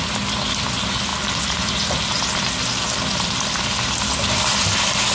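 Sliced onions and thin frozen beef sheets frying in a stainless steel pan over medium heat: a steady crackling sizzle that grows louder about four and a half seconds in.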